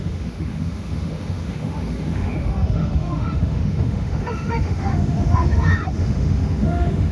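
Wind buffeting the microphone, a steady low rumble. Faint high voices call out in the middle of it.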